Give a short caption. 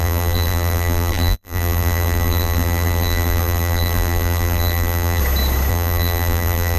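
Daikin inverter air conditioner's compressor and outdoor DC fan motor running steadily on a test bench with a low hum, the compressor running in reverse because its U-V-W phase leads are swapped.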